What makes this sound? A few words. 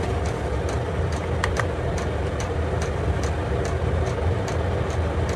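diesel heater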